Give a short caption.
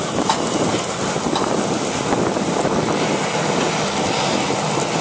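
An ML950 air drill with ALIVE shank openers working through stubble behind a tractor: a steady, dense rumble and rattle of shanks, packer wheels and frame in the soil, with scattered sharp ticks. Wind buffets the microphone.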